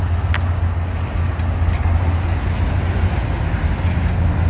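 Steady low rumble of road traffic and idling cars at a railroad grade crossing, with a faint click about half a second in.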